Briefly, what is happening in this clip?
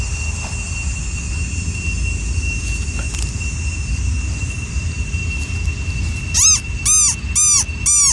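Crickets trilling steadily over a low outdoor rumble.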